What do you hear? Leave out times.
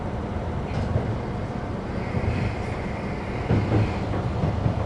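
Hitachinaka Seaside Railway diesel railcar running along the line, a steady rumble and hum. Scattered sharp clicks come as the wheels cross rail joints.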